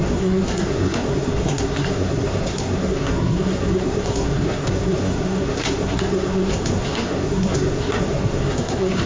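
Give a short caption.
Computer mouse and keyboard clicks, scattered and irregular, with a few sharper ones, over a steady low electrical hum.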